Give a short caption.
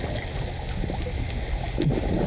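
Muffled underwater sound of a diver's breathing.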